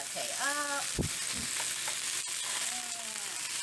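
Chicken breast and sliced onions sizzling in a nonstick frying pan while tongs move the chicken. A short squeak and then a dull thump come about a second in.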